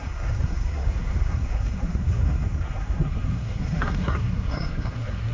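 Wind buffeting the microphone and small waves lapping against the side of a fishing boat, with a brief knock about three and a half seconds in.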